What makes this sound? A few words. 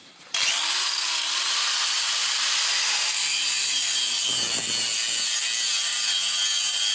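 angle grinder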